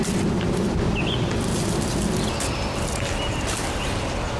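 Soft rustling of straw mulch and hardneck garlic stalks being pulled and handled, with a few light crackles.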